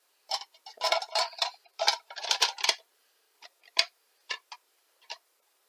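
Hands handling small cardboard and plastic packaging: a quick flurry of rustling and clicks, then a few separate clicks.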